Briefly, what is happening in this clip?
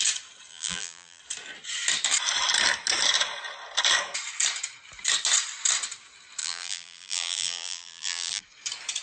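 Marbles rolling along the metal rails of a GraviTrax marble run and clacking through its plastic curves and catchers: an uneven run of clicks and rattles.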